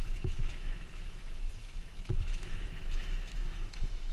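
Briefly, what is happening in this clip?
Mountain bike descending a dirt forest trail, heard from a helmet camera: steady wind rumble on the microphone and tyre noise on the dirt.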